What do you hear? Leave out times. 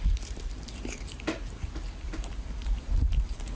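Cat chewing a dried fish, crunching it with its teeth in bursts of crisp, crackly bites.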